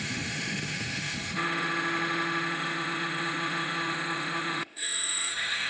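Motor-driven 3D-printed centrifugal snail blower impeller spinning with a loud, steady whine of several tones. The whine breaks off briefly about four and a half seconds in and returns rising in pitch as the impeller spins up. The loud noise is the sign, as the maker thinks, of the blades passing very close to a sharp edge of the housing.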